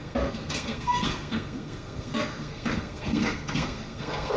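Scattered light clicks and knocks of kitchen things being handled, as a strainer is fetched.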